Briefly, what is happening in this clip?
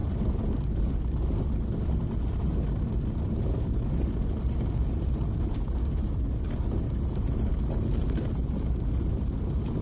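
A vehicle driving on a gravel road, heard from inside the cabin: a steady low rumble of engine and tyres on gravel.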